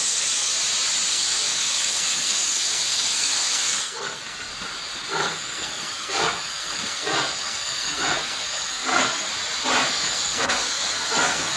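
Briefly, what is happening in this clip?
PKP Ol49 steam locomotive starting a train.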